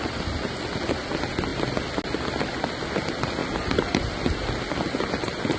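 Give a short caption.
Steady rain falling: an even hiss dotted with many small, sharp drop hits close by.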